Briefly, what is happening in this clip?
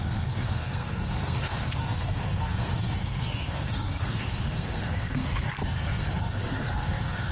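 Steady high-pitched drone of insects in the forest canopy, unbroken throughout, over a low background rumble.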